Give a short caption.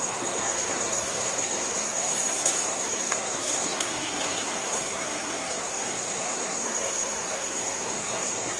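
River water rushing steadily over shallow rocky rapids, with an insect's high, steady trill running over it.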